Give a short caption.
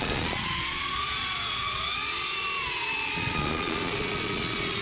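Small quadcopter drone's electric motors and propellers whining, several pitches rising and falling together as the throttle changes, with brief dips in power a few times.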